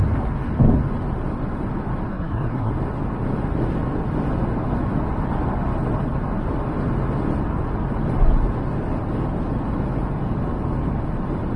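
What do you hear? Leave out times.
Steady road and wind noise of a car driving at freeway speed, with a handful of short thumps scattered through it.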